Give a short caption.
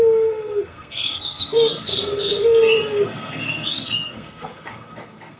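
Barbary dove (puter) cooing.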